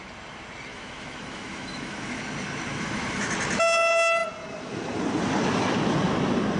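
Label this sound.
train horn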